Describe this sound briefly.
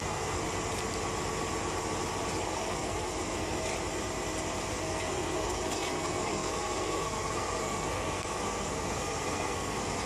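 Caterpillar 374 excavator's Cat C15 ACERT diesel running steadily at idle. A few sharp knocks come from wooden planks being handled and laid on the road.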